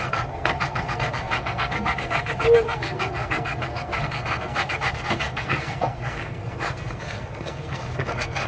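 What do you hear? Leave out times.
Multi-sided nail buffer block rubbed quickly back and forth over an acrylic nail, a long run of fast, even scratchy strokes as the filed acrylic is buffed smooth.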